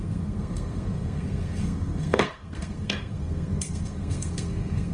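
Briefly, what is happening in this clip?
Small metal hardware clicking and clinking over a steady low hum: steel nuts and washers knocking against each other and against threaded rods while nuts are screwed onto the rod ends. The clicks come thick and fast.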